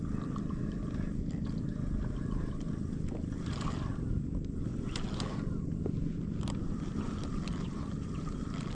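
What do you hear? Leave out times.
A steady low rumble runs throughout.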